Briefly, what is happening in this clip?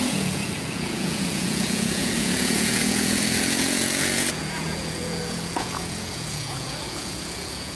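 A motor vehicle engine runs nearby and grows louder.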